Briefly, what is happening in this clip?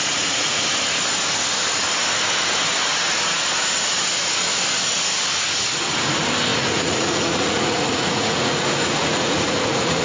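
Sullair portable air compressor driven by a Caterpillar 3306 six-cylinder diesel, running steadily with a strong hiss over the engine note.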